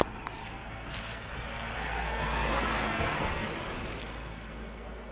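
A road vehicle passing: a rushing noise swells over a couple of seconds, peaks about two and a half seconds in, then fades away. There are sharp clicks near the start and near the end.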